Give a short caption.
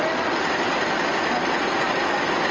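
Loud, steady noise of a tugboat's diesel engine room with its engines running, a continuous mechanical din with a couple of steady whining tones through it.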